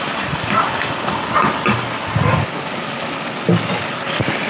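Crab, onion and tomato frying in oil in a kadai, sizzling steadily, with a spatula scraping and knocking against the pan a few times.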